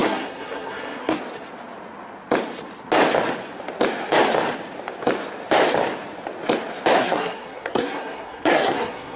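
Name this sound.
firework cake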